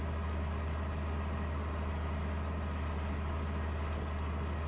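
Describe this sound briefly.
Farm vehicle's engine running steadily with a deep hum.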